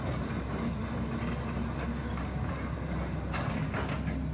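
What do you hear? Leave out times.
Hitachi ZX130L-5B hydraulic excavator's diesel engine running steadily under working load as the machine swings, works its boom and travels on steel tracks. Frequent short clanks and knocks come from the track chain and fittings.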